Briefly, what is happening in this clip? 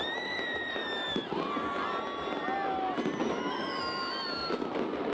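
A New Year's crowd talking and cheering, with firecrackers and fireworks going off in sharp bangs throughout.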